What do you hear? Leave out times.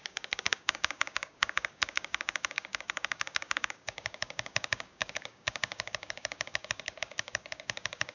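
Fast continuous typing on a NuPhy NOS75 low-profile mechanical keyboard, bottom-mounted and packed with foam dampeners: a dense run of keystrokes with a full, thocky sound and no hollowness.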